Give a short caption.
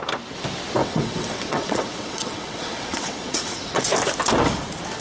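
A car door being opened and someone getting out, with scattered knocks and clicks.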